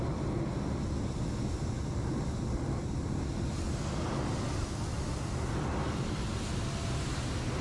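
Hot air balloon's propane burner firing overhead at takeoff: a loud, steady rush of burning gas, deepest at the low end.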